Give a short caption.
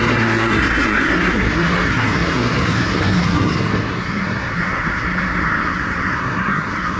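A vehicle going past.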